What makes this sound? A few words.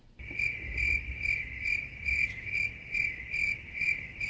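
cricket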